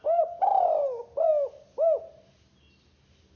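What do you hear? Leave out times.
Male spotted dove cooing.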